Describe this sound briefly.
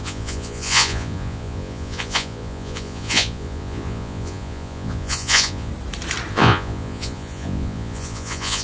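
Fingers tearing the peel off a small orange.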